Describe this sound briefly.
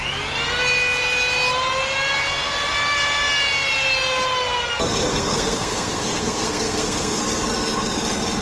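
Electric hand plane cutting timber.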